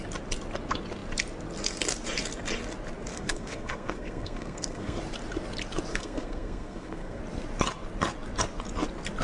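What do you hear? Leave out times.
Close-miked eating of soy-sauce-marinated raw prawns: wet chewing and sucking, with the crackle of prawn shells being pulled apart by hand.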